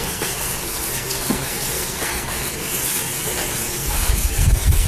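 Whiteboard being wiped with an eraser: faint rubbing hiss, then a few dull low thumps near the end.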